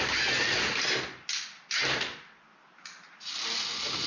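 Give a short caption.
Electric motors and plastic gear trains of a LEGO Technic tracked RC straddle carrier whining as the model is driven. The pitch wavers slightly.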